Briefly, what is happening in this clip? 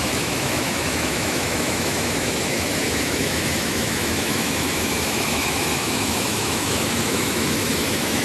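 Small waterfall cascading over boulders in a rocky stream.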